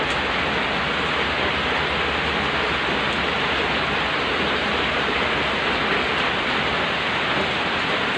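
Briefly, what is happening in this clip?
Steady rain falling on a dirt road and the surrounding foliage, an even hiss that holds constant throughout.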